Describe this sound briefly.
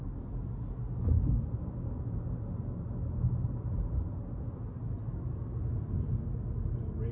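Steady road and engine rumble inside a Honda car's cabin while it cruises on a highway, with a few brief faint ticks here and there.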